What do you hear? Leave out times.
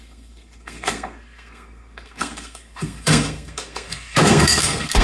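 A series of sharp knocks and thumps.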